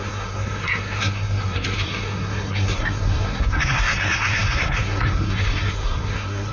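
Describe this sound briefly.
A flock of gulls calling: three bouts of fast, repeated squawking calls with single calls between them, over a steady low hum.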